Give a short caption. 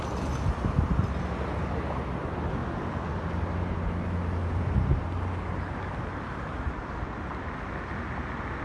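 Outdoor ambience: wind buffeting the microphone in gusts over a steady low hum of engines or traffic.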